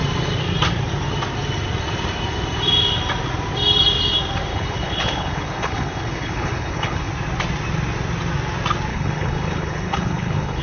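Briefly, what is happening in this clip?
Steady low outdoor background rumble.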